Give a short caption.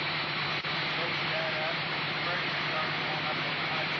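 Dune buggy's 1500-series engine running at a steady speed with an even hum, which the demonstrator says is running on hydrogen gas made from water in his fuel cell.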